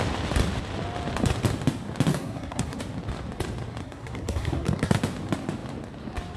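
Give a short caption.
Fireworks display: aerial shells bursting and crackling in quick succession.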